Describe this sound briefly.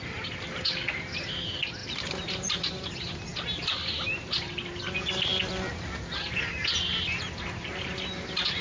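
Small birds chirping at a tube seed feeder, mixed with frequent sharp clicks and taps as they peck and land on the feeder, and wing flutters.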